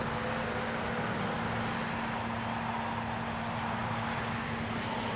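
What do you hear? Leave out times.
Level-crossing warning bell ringing continuously while the crossing is closed, over a steady rushing vehicle noise with a faint pitched whine that drifts slowly.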